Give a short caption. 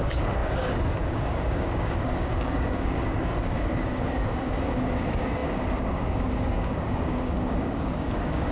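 City street noise.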